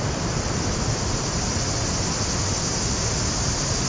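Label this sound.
waterfall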